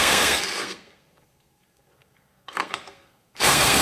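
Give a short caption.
Ridgid brushless impact driver hammering rapidly as it breaks loose heavily torqued nuts, 250 to 400 foot-pounds, through a 33 mm socket.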